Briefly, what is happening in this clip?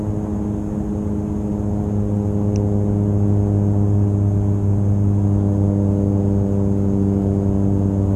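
A low, steady engine hum rich in overtones.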